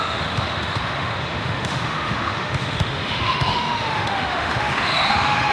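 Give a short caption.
Echoing background din of a large hall full of volleyball courts: many overlapping voices and shouts, with scattered sharp knocks of balls being hit and bouncing. Short high whistle-like tones sound a few times.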